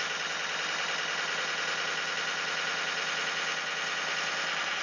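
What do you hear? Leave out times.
Ford F-550 truck engine idling with the PTO engaged, driving the Altec boom's hydraulic pump while the outrigger is lowered.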